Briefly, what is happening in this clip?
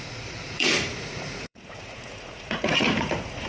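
Pumpkin and pork soup boiling in a steel pot, a steady bubbling hiss.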